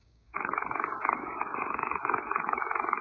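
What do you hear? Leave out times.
A long-haired Persian cat purring.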